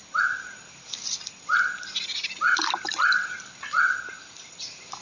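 A bird gives four short calls, each a quick upward note that eases down again, spaced a second or so apart. A single sharp slap about two and a half seconds in is the loudest sound.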